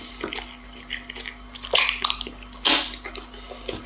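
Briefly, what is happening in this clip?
Close-up eating sounds.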